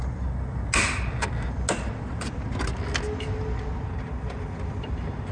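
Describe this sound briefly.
Sharp metallic clicks and clinks, about five of them at irregular intervals, from a spring hose clamp being worked onto a radiator hose by hand. There is quiet handling noise in between.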